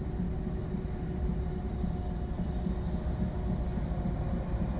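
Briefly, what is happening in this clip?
Steady low rumble from inside the cab of a Scania truck cruising on a highway: engine drone and road noise, with a faint steady hum above it.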